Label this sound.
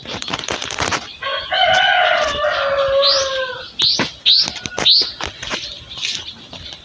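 rooster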